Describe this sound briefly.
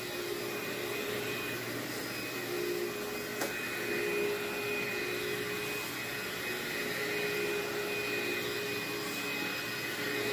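Upright vacuum cleaner running steadily, a constant motor whine and hum, as it is pushed back and forth over carpet.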